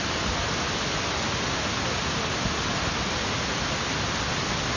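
A steady, loud rushing noise with no clear pitch.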